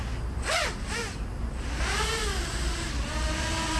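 Diatone GT-M515 5-inch racing quadcopter's brushless motors and Master Airscrew three-blade propellers whining as it comes down, the pitch swelling and then settling into a steady hum as it hovers just above the ground. A short rising-and-falling whoop is heard about three-quarters of a second in.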